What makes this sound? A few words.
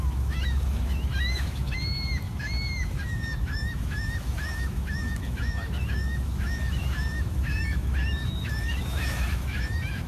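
gull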